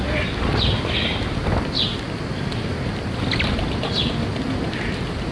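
House sparrows chirping, short single chirps about a second apart, over a steady low background rumble.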